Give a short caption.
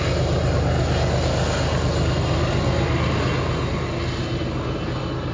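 Diesel locomotive engine and wheels on the rails, a steady low hum with wheel noise, fading slowly as the locomotive moves away.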